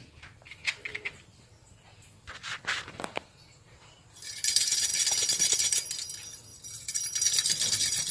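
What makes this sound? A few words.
kitten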